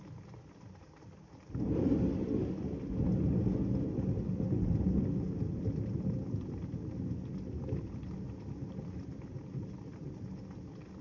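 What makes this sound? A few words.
thunder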